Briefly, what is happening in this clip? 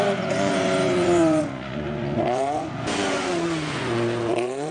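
Fiat Seicento rally car's small engine revving hard and dropping off again and again as it is driven through tight corners, with some tyre squeal.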